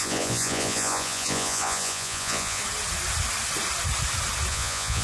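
Ground masala paste sizzling in hot oil in a pan while a spatula stirs and scrapes it. Several scraping strokes come in the first couple of seconds, over a steady sizzle. The paste is being fried down (kashano) after the oil has separated from it.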